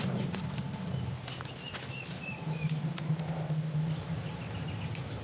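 Leaves and twigs crackling and snapping as a sapling's branch is stripped by hand, a few sharp clicks. Behind it, an insect keeps up a high pulsing chirp about three times a second, a bird gives a short run of notes about one and a half seconds in, and a low hum runs underneath.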